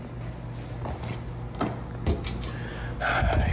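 A few light clicks and taps of small plastic toy figures being handled on a hard tabletop, with a short breathy sound near the end.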